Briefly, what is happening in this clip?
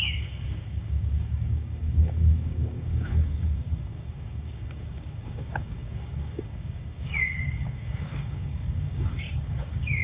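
Forest ambience.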